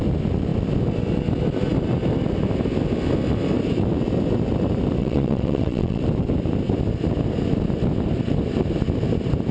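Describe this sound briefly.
Steady wind rush buffeting the microphone at highway speed, with a 2005 Honda CBR600 F4i's inline-four engine running underneath at a constant cruise.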